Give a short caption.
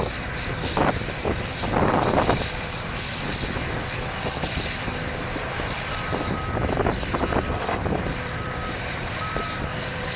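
Diesel engine of a Caterpillar tracked bulldozer running under load.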